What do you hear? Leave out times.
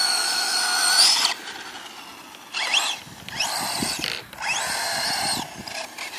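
Axial EXO RC buggy's electric motor and drivetrain whining in repeated throttle bursts.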